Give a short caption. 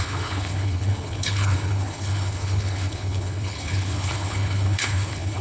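A metal spatula stirring a thick vegetable curry in a kadhai, knocking and scraping against the pan at irregular intervals.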